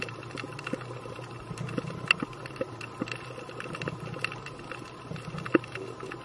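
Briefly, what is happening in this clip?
Underwater ambience from the camera's microphone: irregular sharp clicks and crackle over a steady low hum.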